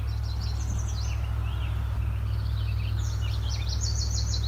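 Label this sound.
bird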